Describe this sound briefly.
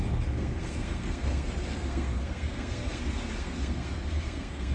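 Electric freight locomotive heard from its cab, running along the track with a steady low rumble and several steady hums.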